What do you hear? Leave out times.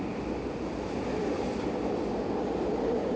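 SkyTrain Expo Line train driven by linear induction motors pulling out of an underground station platform.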